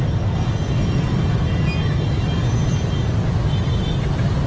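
Steady rumble of many motorbike engines in slow, packed street traffic, with faint high-pitched tones coming and going above it.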